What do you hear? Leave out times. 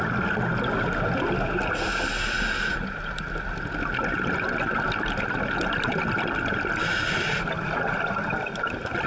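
Scuba diver breathing through a regulator underwater.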